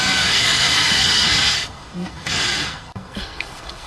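Cordless drill-driver running for about two seconds as it drives a screw into a plywood panel, its whine stepping up in pitch partway through, then stopping.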